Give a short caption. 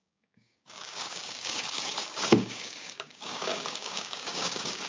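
Plastic packaging crinkling and rustling as small parts are handled and unwrapped. Scattered handling knocks come first.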